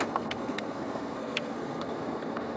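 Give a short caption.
Truck's diesel engine idling steadily.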